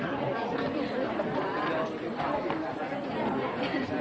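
Many voices chattering at once in a large room, a crowd of people talking among themselves with no single voice standing out.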